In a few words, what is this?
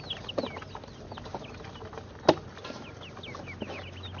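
duckling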